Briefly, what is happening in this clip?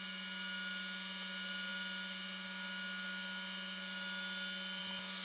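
Metal lathe running a turning cut on a bar held between chuck and live center: a steady motor and spindle hum with several thin, high, steady whining tones.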